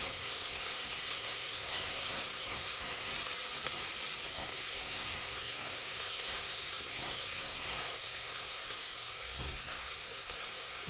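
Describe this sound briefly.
Diced red onion sizzling in hot oil in a nonstick pot.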